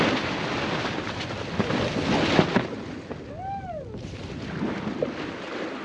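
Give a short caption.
Wind buffeting the microphone over the wash of the sea, with rustling of spinnaker cloth and lines as the asymmetrical spinnaker is hoisted and pulled out of its sock.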